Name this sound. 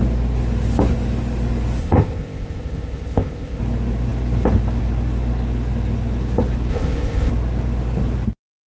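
knife chopping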